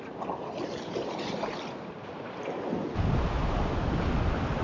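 Ocean surf washing over a rock ledge, with wind buffeting the microphone as a low rumble that grows sharply louder about three seconds in.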